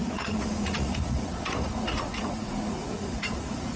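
Sharp metallic clicks and knocks from a narrow-gauge double Fairlie steam locomotive moving slowly. The loudest knock comes about half a second in, then a scatter of lighter clicks over the next three seconds.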